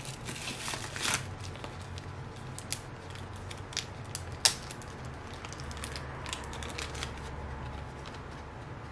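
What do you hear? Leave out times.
Hands handling a camera battery's packaging.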